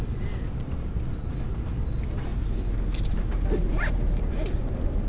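Creaks and clicks of saddle leather and tack from horses being ridden at a walk, a few sharper ones about halfway through, over a steady low rumble.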